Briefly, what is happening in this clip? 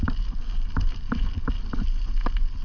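Bicycle ride on a paved trail: wind rumbling on the microphone over the tyre and drivetrain noise, with many irregular clicks and rattles from the bike.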